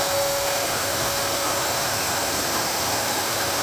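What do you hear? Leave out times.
Handheld electric paint spray gun running continuously: a steady motor drone with one held whine over an airy hiss.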